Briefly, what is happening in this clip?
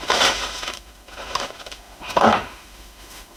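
Cardboard sunglasses box being opened and handled, the card crinkling and scraping in short spells as the glasses case is pulled out.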